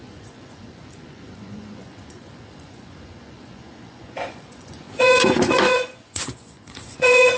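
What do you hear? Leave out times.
Doorbell buzzing.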